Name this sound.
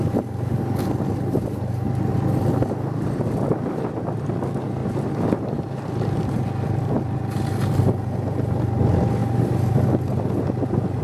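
snowmobile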